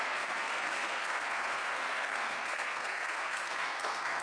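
Small crowd of spectators applauding steadily.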